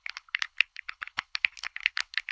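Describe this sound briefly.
Continuous fast typing on an SPM AL66A full-aluminium 66-key mechanical keyboard: a dense, even stream of crisp keystroke clicks.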